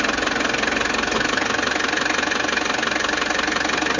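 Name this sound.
diesel engine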